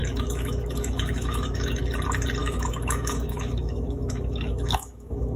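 Water trickling and dripping from a glass measuring cup into a stainless steel bowl, poured a little at a time to bring it up to a target weight on a scale. There is a brief break in the trickle about five seconds in.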